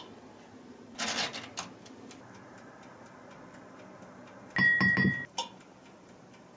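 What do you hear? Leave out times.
Kitchen prep handling sounds around a glass measuring cup.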